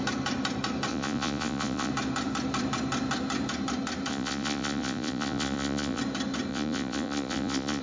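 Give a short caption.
DRB-180 automatic meat slicer running and cutting cooked meat into thin slices: a fast, even rhythm of cutting strokes over a steady motor hum.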